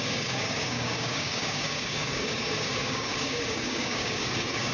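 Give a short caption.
Indistinct murmur of people's voices over a steady hum and low rumble, with no clear words.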